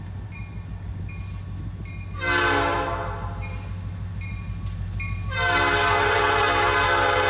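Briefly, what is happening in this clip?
Diesel freight locomotive's multi-chime air horn sounding the grade-crossing signal: long, long, short, long, with the last blast held longest.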